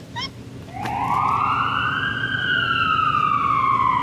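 Emergency-vehicle siren wailing: one slow upward sweep that starts about a second in, then a long, slow downward glide.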